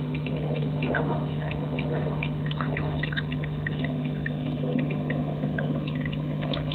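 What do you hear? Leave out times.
Water trickling and splashing into a small rocky garden pond, with many small drips, over a steady low hum.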